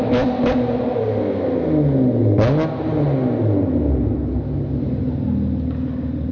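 2008 Acura TL Type S's 3.5-litre V6 through a straight-piped exhaust, blipped twice so the revs climb and fall back, with a few sharp cracks near the peaks. It then settles into a steady, loud idle about four seconds in.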